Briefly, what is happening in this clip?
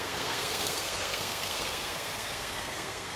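A car driving past close by through slushy snow.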